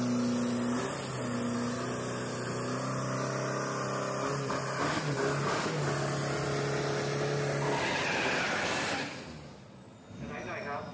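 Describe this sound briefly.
Drag-racing Isuzu pickup's turbodiesel engine held at high, steady revs through a burnout, the rear tyre spinning on the track.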